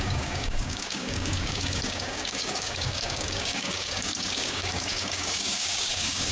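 Hot oil sizzling and crackling in an aluminium kadhai as mustard seeds splutter among frying garlic, with one sharp knock about half a second in. Near the end chopped onions are tipped in and the sizzle swells to a louder hiss.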